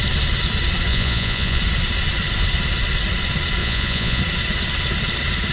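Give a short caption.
MH-60 Jayhawk helicopter in flight, heard from inside its open-door cabin: a loud, steady drone of twin turboshaft engines and rotor with several high whining tones over a low rumble.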